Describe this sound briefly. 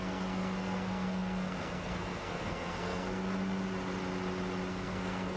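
Heavy diesel dump truck engine running at a steady speed while the hydraulic hoist lifts the loaded bed to tip dirt.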